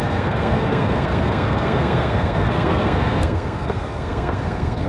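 Wind buffeting the microphone of a camera on a moving bicycle, with a steady low rumble of the tyres on the road, and one light tick about three and a half seconds in.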